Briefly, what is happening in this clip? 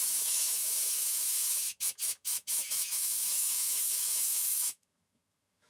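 Compressed-air blow gun blowing off a lathe's spindle nose. A long hissing blast is cut by quick flicks of the trigger, two short puffs follow.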